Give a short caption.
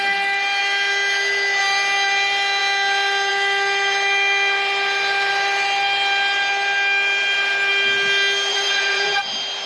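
DeWalt router fitted with a 1.5 mm slot cutter, starting up and running at a steady high whine while cutting the groove for T-trim into the edge of a gloss-faced plywood cupboard door.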